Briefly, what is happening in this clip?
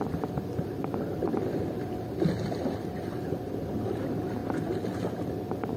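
Steady low rumble of a small boat at sea, with a faint steady hum and scattered light knocks.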